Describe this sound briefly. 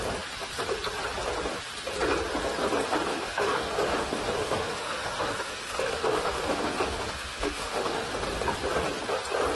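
Steady rain falling, with many separate drops striking close by.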